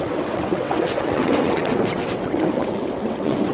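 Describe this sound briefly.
Steady wash of sea water around the pier, with scattered small clicks and taps of a knife as mackerel are cut open and gutted by hand.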